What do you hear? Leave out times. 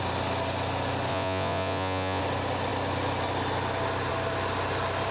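Cessna 182P's six-cylinder Continental engine and propeller droning steadily in flight over a steady hiss, a humming and growling sound.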